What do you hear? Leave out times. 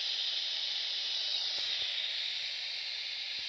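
Steady static hiss from a handheld radio's speaker, with the squelch open and no voice coming through.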